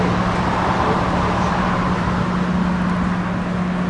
Trieste. right next to the port
27/12/2009. 15:30. Coming to town. a man asks for the car plate.
Trieste, Italy